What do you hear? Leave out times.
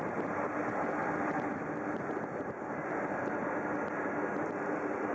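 Airbus A380-841 jet engines (four Rolls-Royce Trent 970s) during touchdown and rollout on the runway.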